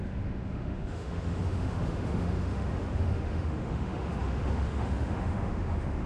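Steady wind rumble on the microphone over street traffic noise, growing brighter and a little louder about a second in.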